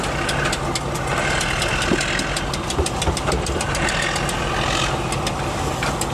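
Fishing vessel's diesel engine running steadily with an even knock, with many sharp clicks over it that thin out near the end.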